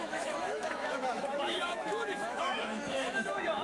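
A woman speaking, with the chatter of several other voices around her.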